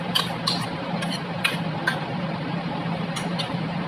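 Light clicks and taps of a small bowl knocking against the rim of another bowl as chopped onion is tipped out of it: several irregular taps in the first two seconds, the sharpest about one and a half seconds in, then two more near the end.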